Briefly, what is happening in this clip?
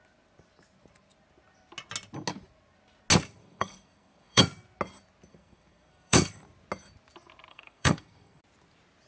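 Kitchen knife cutting shallots and ginger on a wooden chopping board.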